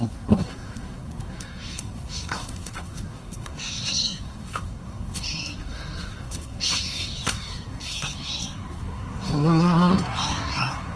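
Dachshund sniffing in short snuffling bursts, with faint scattered clicks, and a short low growl about nine and a half seconds in.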